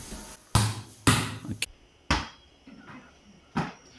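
A volleyball struck repeatedly with the hands: four sharp thuds about half a second apart in the first half, then one more near the end.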